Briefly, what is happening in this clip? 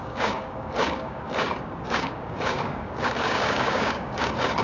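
Food processor pulsing chunky bacon jam to break it down.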